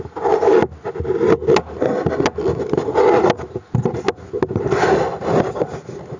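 Wooden joint pieces with comb-cut ends being handled on a wooden tabletop: wood scraping and rubbing on wood, with scattered light knocks.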